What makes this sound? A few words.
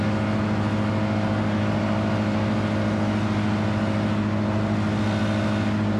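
engine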